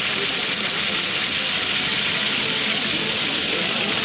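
Meat fillets frying in oil on a large flat-top griddle: a steady, even sizzle.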